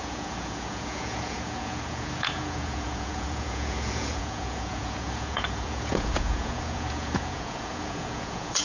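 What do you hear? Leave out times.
Wooden kendama clacking as the ball knocks against the cups and spike during trick attempts.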